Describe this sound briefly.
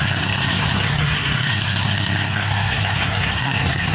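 Farm tractor's diesel engine running steadily as it drags a rotary tiller through a flooded paddy field, puddling the mud before rice is planted.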